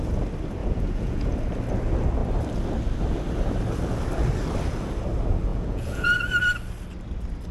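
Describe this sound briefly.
Wind buffeting the microphone over the hiss of mountain-bike tyres on a wet, slushy road while riding.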